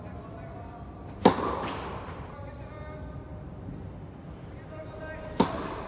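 A tennis ball struck hard by a racket twice, about four seconds apart, each hit a sharp pop that echoes in the indoor hall.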